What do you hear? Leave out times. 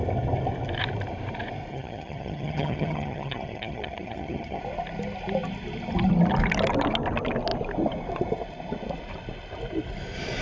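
A scuba diver breathing through a regulator underwater.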